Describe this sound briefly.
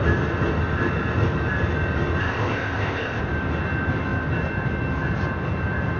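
Amtrak Superliner passenger train rolling past.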